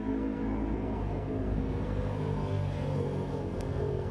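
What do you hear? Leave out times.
An engine running steadily, its pitch shifting up and down a few times.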